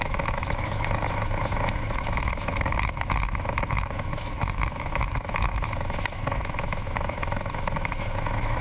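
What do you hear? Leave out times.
Side-by-side UTV engine running as the vehicle drives a dirt trail, heard from a camera mounted on its hood.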